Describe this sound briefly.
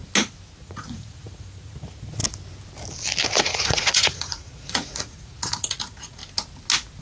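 LEGO plastic pieces being handled and pressed onto a minifigure on a baseplate: irregular sharp clicks and taps.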